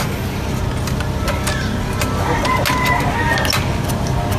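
Thin steel rods clicking and tapping against the nails of a wooden jig as they are set in place for a grill grate: scattered light clicks, with two sharper ones a little past halfway, over a steady low hum.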